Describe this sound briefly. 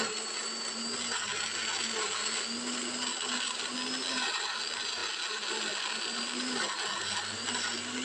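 Small electric countertop blender starting abruptly and running steadily at a wavering pitch, grinding red chillies, shallots, garlic and candlenuts into a wet spice paste.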